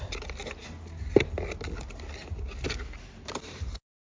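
Pink cardboard gift box being opened by hand: card flaps and a paper insert rustling and scraping, with one sharp tap about one and a half seconds in.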